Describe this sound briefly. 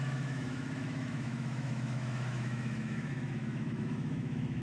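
Carbureted 302 (5.0 L) small-block Ford V8 running at a steady idle through long-tube headers and Flowmaster mufflers, shortly after its first start following a conversion from fuel injection.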